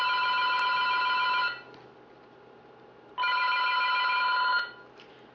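Telephone ringing twice: two rings of about one and a half to two seconds each, with a short pause between. It stops just before the call is answered.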